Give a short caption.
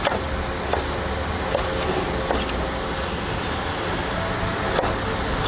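Kitchen knife chopping tomatoes on a wooden cutting board: about ten sharp knocks of the blade on the board, spaced unevenly, over a steady low background rumble.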